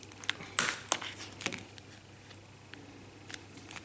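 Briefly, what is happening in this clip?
Plastic prying pick working around the edge of a Huawei Y550 smartphone's plastic frame, with irregular small clicks, snaps and scrapes as the housing is prised apart.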